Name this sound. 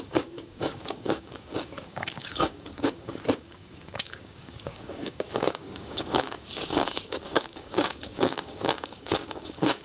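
chewing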